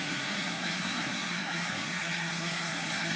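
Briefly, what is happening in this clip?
Sonalika tractor's diesel engine running steadily under load, driving a rotavator that churns through dry soil.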